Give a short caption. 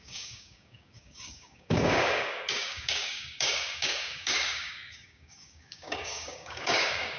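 A series of sharp knocks and thuds echoing in an empty room.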